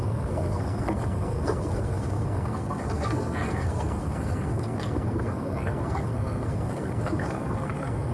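Steady low rumble of a small vehicle riding along a paved road, with road and wind noise on the microphone and faint scattered crackles.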